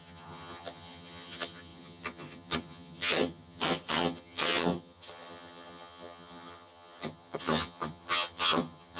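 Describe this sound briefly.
Cordless drill driving screws into a wooden frame in short bursts.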